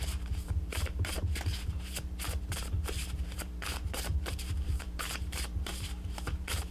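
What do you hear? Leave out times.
A deck of oracle cards shuffled by hand.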